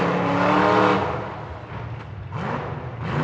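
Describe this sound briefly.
A Ford Bronco mud truck's engine revving hard.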